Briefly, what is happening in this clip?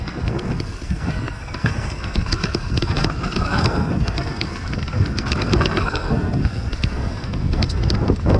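Mountain bike descending a rough dirt trail: tyres running over dirt and roots, with constant rattling and knocking from the bike over a low rumble.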